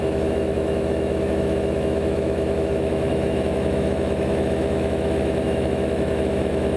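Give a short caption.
Paramotor engine and propeller running steadily at a constant cruise setting, one even pitched hum with no change in speed.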